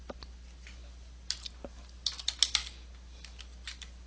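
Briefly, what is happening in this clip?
Typing on a computer keyboard: irregular key clicks, single keystrokes broken by a few short quicker runs.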